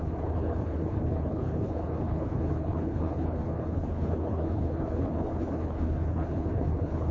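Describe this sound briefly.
Steady road and engine noise inside a moving car's cabin, a low, even drone.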